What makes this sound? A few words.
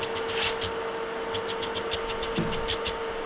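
3D printer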